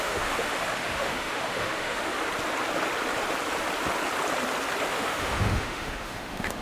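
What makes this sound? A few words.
stream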